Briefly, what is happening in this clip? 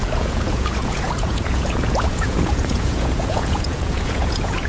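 Steady water noise with a constant low rumble and many small crackling drop-like ticks.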